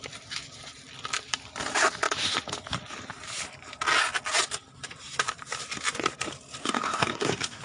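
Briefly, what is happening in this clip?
Parcel packaging being torn open and crumpled by hand: a plastic courier mailer and the wrapping inside it, in irregular rustling, crackling and tearing bursts.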